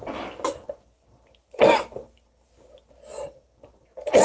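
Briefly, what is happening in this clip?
A man coughing in a hard fit after a dab hit from a glass rig.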